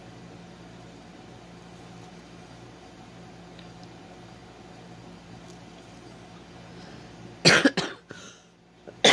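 A woman coughing: two loud short coughs about a second and a half apart, near the end, over a low steady background hum.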